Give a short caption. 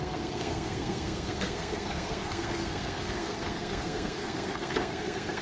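Tilapia frying in hot oil: a steady sizzle with scattered small pops.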